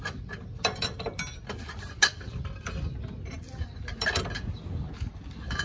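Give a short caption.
Steel combination spanner turning a bolt: irregular metallic clicks and clinks.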